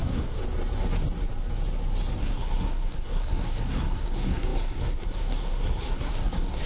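Cabin noise of a vehicle driving over a rough, potholed road: a loud, steady low engine and road rumble with scattered light rattles and knocks.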